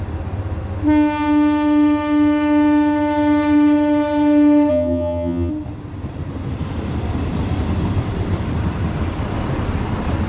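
A Sanriku Railway diesel railcar sounds its horn in one long steady blast of about four seconds as it approaches. Then the railcar's engine and wheels on the rails grow louder as it pulls in alongside.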